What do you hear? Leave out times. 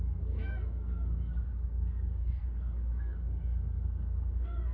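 Gulls calling over the shore.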